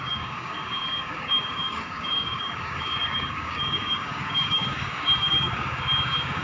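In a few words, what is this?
reversing alarm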